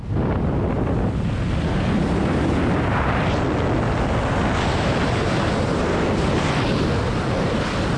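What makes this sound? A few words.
wind noise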